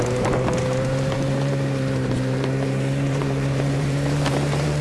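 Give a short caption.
Snowmobile engine running steadily as it tows a sled.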